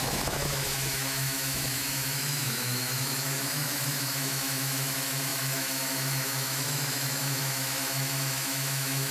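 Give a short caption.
Electric motors and propellers of a small radio-controlled aircraft, heard close up through its onboard camera.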